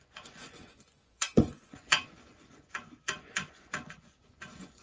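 Screwdriver undoing the small switch screws on a Dualit toaster's aluminium end casting: a run of irregular sharp clicks and taps as the tip turns in the screw heads, the loudest about one and a half to two seconds in.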